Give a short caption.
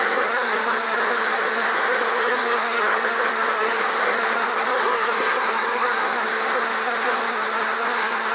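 Steady, dense hum of many honeybees flying in and out of hive entrances.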